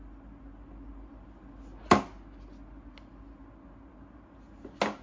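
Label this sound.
cardboard box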